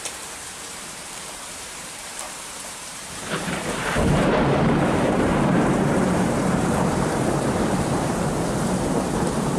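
Steady rain hiss during a thunderstorm. About three and a half seconds in, a crack of thunder swells into a long rolling rumble that slowly fades.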